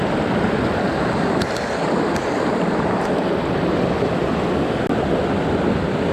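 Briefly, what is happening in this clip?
Mountain stream water rushing steadily over rocks, a loud, even noise with a few faint ticks over it.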